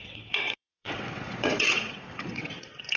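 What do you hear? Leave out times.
A metal ladle stirring and scooping thick mutton curry in a metal pressure cooker, clinking and knocking against the pot's side a few times, with wet stirring sounds in between.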